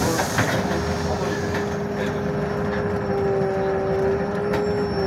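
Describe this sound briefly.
Inside a LiAZ-52803 trolleybus on the move: the electric traction drive gives a steady whine over road rumble.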